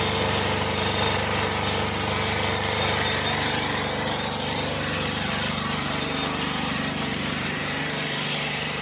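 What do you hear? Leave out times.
Lister Petter silent-type diesel generator running steadily at a constant speed.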